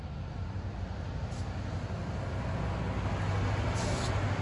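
GO Transit MP40PH-3C diesel locomotive 624 approaching and passing, its engine droning steadily and growing louder as it nears. A short hiss comes about three and a half seconds in.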